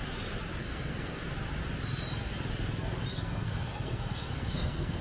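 Outdoor ambience: a steady low rumble, with a few faint, short high-pitched tones in the second half.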